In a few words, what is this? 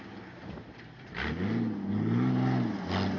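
car engine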